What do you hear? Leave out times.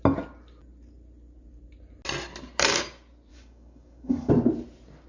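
Meat and vegetables sizzling in a frying pan while a wooden spatula stirs them.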